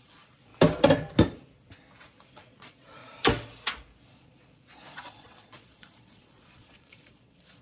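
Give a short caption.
Wooden spoon pressing and spreading moist dressing in a disposable aluminium foil pan.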